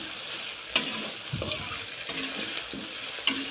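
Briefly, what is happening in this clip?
Spice paste sizzling in hot oil in an aluminium wok as a metal spatula stirs it.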